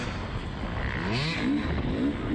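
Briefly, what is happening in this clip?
Yamaha YZ250 two-stroke single-cylinder dirt bike engine revving hard, its pitch climbing and falling back again and again as it is ridden through an off-road enduro test, over a steady rough noise.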